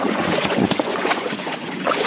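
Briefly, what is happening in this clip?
Splashing and sloshing of feet wading through shallow water over a stony riverbed, in irregular bursts, while an inflatable boat is towed through the water.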